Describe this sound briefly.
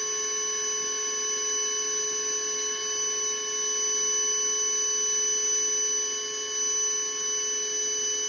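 Scattered clicks and knocks of the vacuum hose being handled and fitted onto a PVC pipe.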